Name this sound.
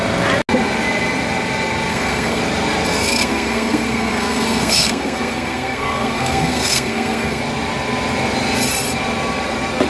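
fish scraping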